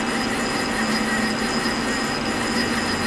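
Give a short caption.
CNC machining center running, its X-axis table driven along its linear guideways by handwheel jog.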